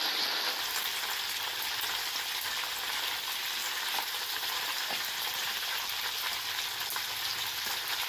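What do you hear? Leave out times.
Flour-battered fish pieces deep-frying in a wok of hot oil, a steady sizzle with scattered pops.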